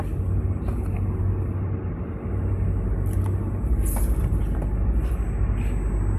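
Tamper-evident labeling machine running: a steady low hum from its motors and conveyor, with a few light clicks and a short hiss about four seconds in.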